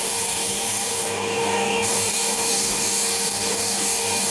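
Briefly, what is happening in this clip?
Hand-held plasma cutter cutting through the steel side plate of a front end loader bucket: a loud, steady hiss of the cutting arc.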